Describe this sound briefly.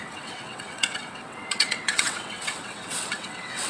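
Metal wire whisk beating yogurt and sugar in a bowl.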